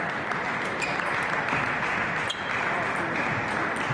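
Steady din of a busy table tennis hall: a dense clatter of balls on bats and tables from many tables at once, mixed with chatter. Scattered sharper ball clicks stand out from it.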